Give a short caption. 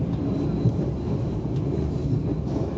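Passenger train running at speed, heard from on board: a steady, even rumble of the wheels on the rails.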